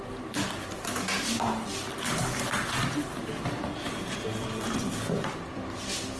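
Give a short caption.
A cardboard shipping box being opened by hand: packing tape cut and torn, flaps pulled back and cardboard rustling and scraping, with irregular knocks as the box is handled.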